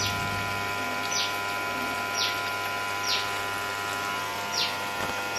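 LG Fuzzy Logic top-loading washing machine running, a faint steady hum with a thin whine over it. A short high chirp falling in pitch repeats about once a second.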